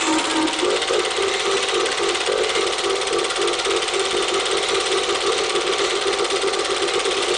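Super-8 film projector running: a steady mechanical noise from the projector's film transport, recorded onto the film's soundtrack.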